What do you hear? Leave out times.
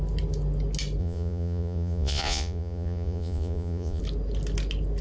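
Metal tongs clinking against a ceramic bowl as noodles are lifted in broth.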